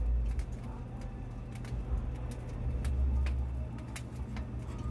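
Electric rotisserie grill turning its wire baskets of pork belly: a steady low motor hum, with surges of low rumble and scattered sharp clicks.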